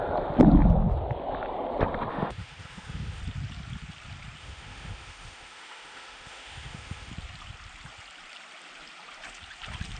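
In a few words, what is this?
stream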